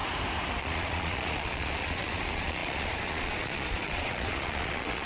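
Steady rushing of Tinker Creek's white-water rapids, an even hiss with a low rumble underneath.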